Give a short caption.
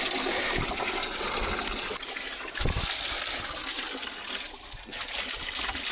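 Water running from a fountain spout and splashing steadily into a stone basin.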